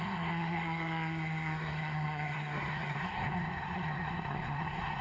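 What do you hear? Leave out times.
Race car engine heard from inside the cockpit, running hard without a break.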